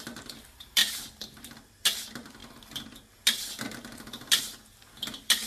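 Metal spatula scraping and knocking against a stainless steel wok while tossing chicken pieces in a thick sauce, with sharp strokes about once a second.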